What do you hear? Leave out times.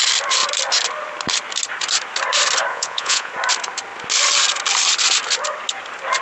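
Dry pine needles and sweet potato vines rustling and crackling as a hand pushes through them into the soil, in short irregular bursts.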